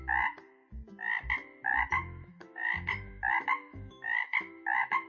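A frog croaking over and over: about a dozen short, same-pitched croaks, most of them in quick pairs.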